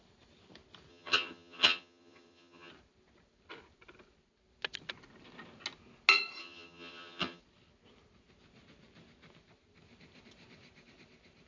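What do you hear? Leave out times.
Soft scratching of colouring on sketchbook paper.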